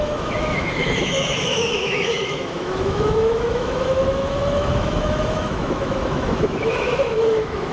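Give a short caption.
Electric indoor go-kart's motor whining, its pitch rising and falling over and over as the kart speeds up on the straights and slows for the corners, over a steady rumble from the chassis and tyres on the track.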